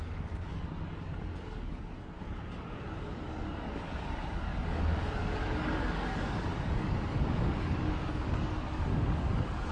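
Street traffic at a road intersection: a steady low rumble, with a vehicle engine growing louder in the second half as a small bus drives through.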